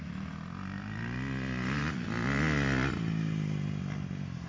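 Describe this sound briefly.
Motocross bikes' engines revving up and down as they ride the dirt track, pitch rising under throttle and falling as riders back off and take the jumps.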